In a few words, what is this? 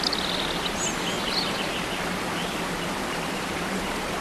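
birds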